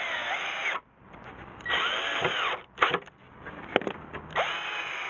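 Ryobi cordless drill driving screws into MDF in three short runs. In each run the motor rises in pitch and then stops. A single sharp knock comes between the second and third runs.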